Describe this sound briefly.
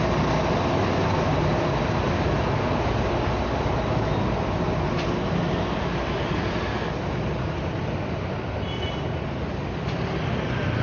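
Street traffic: a steady rumble of bus engines close by, with motorbikes and cars passing on the road.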